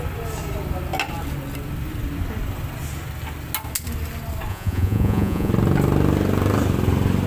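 Oxy-acetylene welding torch flame running with a steady hiss and low rumble, growing louder about five seconds in. A few sharp metallic clinks from the torch and metal being handled, near one second and near four seconds.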